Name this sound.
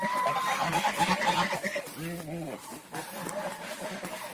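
ducks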